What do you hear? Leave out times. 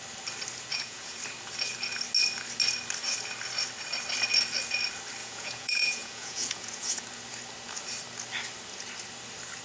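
A cat lapping milk from a glazed ceramic bowl: soft, quick lapping.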